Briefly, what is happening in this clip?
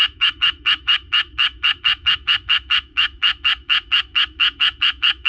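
Japanese tree frog calling.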